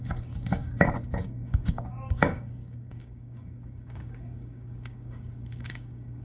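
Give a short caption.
Kitchen food-preparation sounds.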